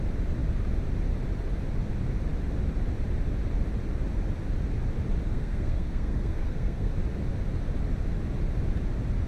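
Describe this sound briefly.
Steady, loud low rumbling noise with no distinct clicks or knocks.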